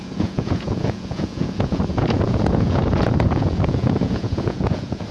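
Wind buffeting the microphone on a fast-running outboard motorboat, gusty and loud, with the rush of water from the hull and wake beneath. It grows louder about halfway through, then eases near the end.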